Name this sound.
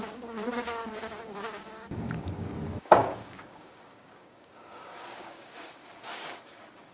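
buzzing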